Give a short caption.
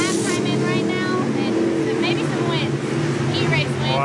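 Race car engines running steadily in the background, with their pitch shifting now and then, while a young woman talks over them.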